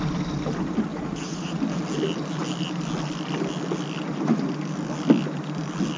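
Mercury outboard motor running steadily at trolling speed, a constant low hum. A faint high chirp repeats about twice a second from about a second in.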